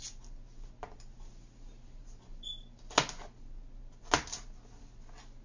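Chef's knife cutting a green bell pepper on a plastic cutting board: light taps and scraping, then two sharp knocks of the blade hitting the board just over a second apart, a little past halfway.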